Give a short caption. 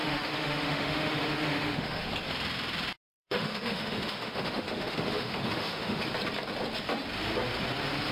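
Mitsubishi Colt dump truck's engine running under load while the hydraulic hoist raises the tipper bed.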